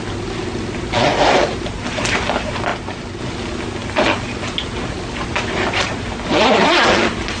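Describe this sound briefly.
The zipper of a quilted puffer coat being zipped up.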